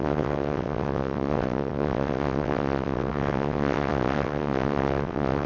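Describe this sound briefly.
Wind blowing across the microphone: a steady, dense rushing noise with small gusty swells.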